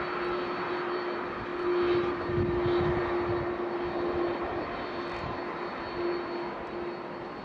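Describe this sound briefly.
Boeing 767 jet airliner landing and rolling out, its jet engines making a broad, steady noise.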